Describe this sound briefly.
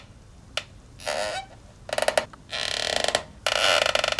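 Typing on a computer keyboard: irregular bursts of rapid keystrokes, about seven in all, with short pauses between them.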